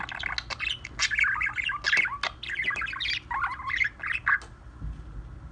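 Budgerigar warbling: a fast, chattering string of chirps, clicks and squawky notes that stops about four seconds in.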